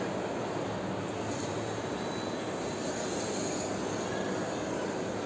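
Steady, dense rushing background noise with no distinct events: the ambience of a large indoor hall.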